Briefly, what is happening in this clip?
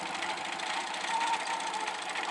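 Innova longarm quilting machine stitching at a steady pace: a fast, even needle rhythm as it sews a straight line.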